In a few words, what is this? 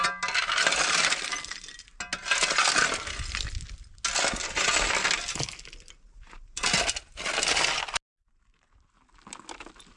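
breaking sound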